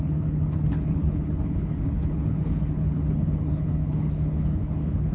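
Steady low drone inside an airliner's cabin while the aircraft holds on the ground with its engines and air systems running, a constant low hum over a rumble.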